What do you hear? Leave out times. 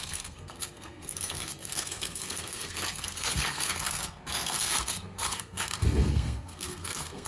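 Aluminium foil crinkling and rustling as a foil-wrapped package is pulled open by hand, with a few low thumps of handling against the plate and table.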